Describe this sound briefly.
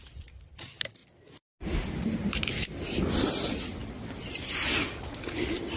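Hand saw cutting through firewood in rapid, even strokes, in two bouts.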